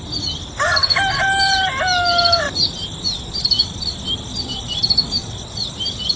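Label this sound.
farm ambience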